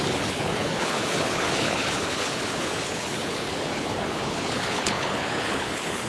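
Steady wash of ocean surf on a rocky tide-pool shore, with two faint clicks.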